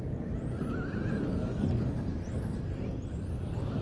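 Electric RC touring cars with modified-class brushless motors racing on a carpet track, their high-pitched motor whines rising and falling as they accelerate and brake through the corners, over a steady low rumble.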